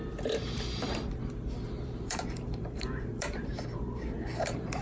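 Scattered short metal clicks of a small ratchet and socket being fitted and worked on the ignition coil's mounting nut of a small engine, about one click a second, with a single sharp click at the very start the loudest.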